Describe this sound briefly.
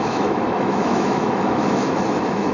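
Steady running noise heard inside a Tohoku Shinkansen passenger car: an even, unbroken rush and rumble of the train on the move.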